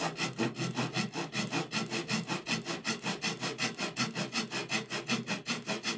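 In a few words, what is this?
hand saw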